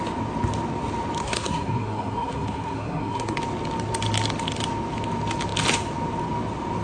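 Clear plastic bag crinkling in several short bursts as it is handled open and a charging cable is drawn out of it, over a steady faint tone.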